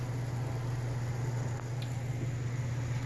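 A steady low hum with a faint hiss behind it, a light click about two seconds in, and a brief rustle near the end.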